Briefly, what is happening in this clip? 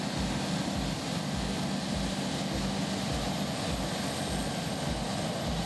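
Claas Lexion 760 combine harvester working under load as it cuts wheat: a loud, steady engine and threshing-machinery drone that grows closer as the machine passes.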